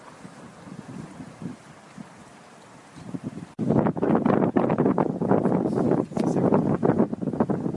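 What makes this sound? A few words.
wind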